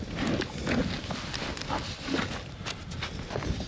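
Irregular crunches and knocks from a person moving about and shifting gear in wet snow and slush around a stuck snowmobile's sled.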